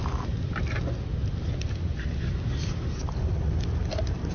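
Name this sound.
French press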